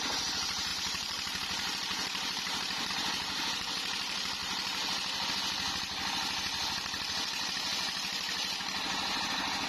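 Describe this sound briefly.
Stationary single-cylinder diesel engine running steadily under load, belt-driving a homemade circular saw while the blade rips a waru log lengthwise.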